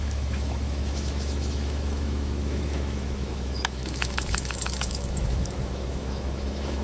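Steady low rumble throughout. From about three and a half to five and a half seconds in comes a quick run of light, jingly clicks, a small dog's collar tag jingling as it gets up from rolling in the grass.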